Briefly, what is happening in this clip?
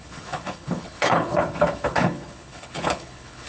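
Light, irregular clicks and knocks of a brush and hand tool against a vintage metal stool's frame and seat pan.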